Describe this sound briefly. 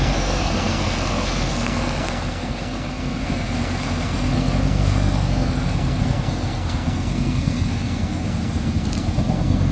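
Diesel engine of a loaded two-axle logging truck running slowly and steadily as the truck creeps down a steep dirt track and rolls past close by.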